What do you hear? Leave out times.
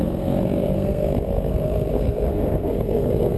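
Motorcycle engine running under way.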